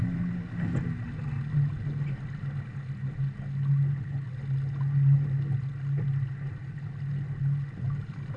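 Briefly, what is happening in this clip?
Water rushing along the hull of a Viper sport boat heeled under sail, mixed with wind on the microphone.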